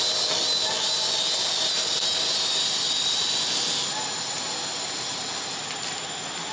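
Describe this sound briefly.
Outdoor insect chorus.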